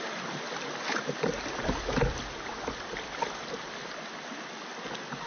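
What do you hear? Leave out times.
River water rushing and splashing around a kayak moving downstream, with irregular small splashes against the hull.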